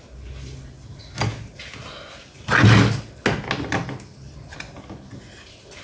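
Hard plastic knocking and clattering as the orange top cover is pressed onto a Stihl MS210 chainsaw. The loudest knock comes about two and a half seconds in, followed by a few lighter taps.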